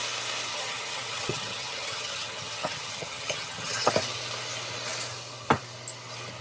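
Red wine sizzling as it deglazes a hot pot of toasted lentils, the sizzle dying away while a wooden spoon stirs. A few short knocks of the spoon against the stainless-steel pot.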